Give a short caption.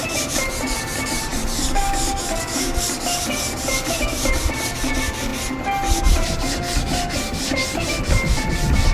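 Hand sanding with 320-grit sandpaper on the primed aluminium arm of a dinghy davit: rapid back-and-forth rubbing strokes, scuffing the primer before the top coat.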